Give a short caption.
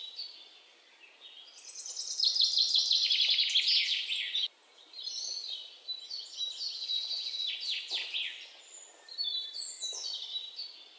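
Birdsong of high chirps and fast trills, laid on as a loop.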